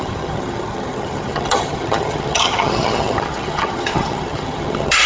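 Knocks and clicks of a 3D printer's aluminium gantry frame being handled and fitted onto its base, with a short hissing scrape near the end as the loudest sound.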